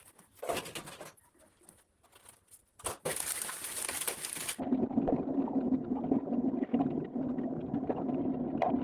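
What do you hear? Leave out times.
Kitchen handling sounds: scattered clicks, knocks and scrapes of hands working with a plastic bag and utensils at a counter.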